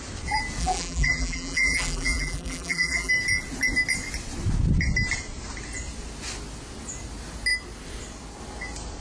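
A small bell or tags on a beagle puppy's collar tinkling in short, irregular jingles as it moves about in straw; the tinkling stops about five seconds in, as the puppy lies down. A short low sound comes about four and a half seconds in.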